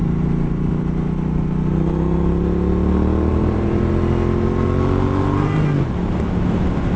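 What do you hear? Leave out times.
Triumph 900 cc parallel-twin motorcycle engine under way.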